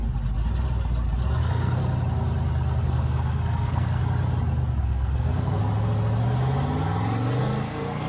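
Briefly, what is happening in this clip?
LS V8 in a 1984 Chevy C10, heard from the cab.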